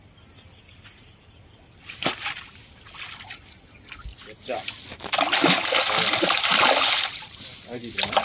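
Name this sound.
fish splashing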